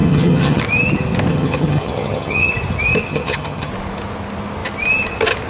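Honeybees buzzing around an open hive, package bees just released from their cage, while a wooden hive body is lowered onto it with a couple of sharp wooden knocks.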